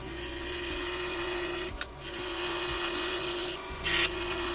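Pegas scroll saw running steadily, its blade going up and down, as a quarter-inch sapele board is fed into the blade. The hum dips briefly about two seconds in and again about four seconds in.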